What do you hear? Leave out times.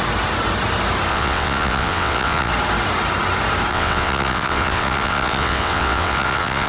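Honolulu Skyline rapid-transit train running along the line, heard from inside the car: a steady rumble and rolling noise.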